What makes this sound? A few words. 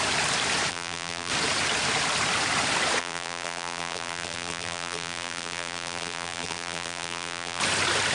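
stream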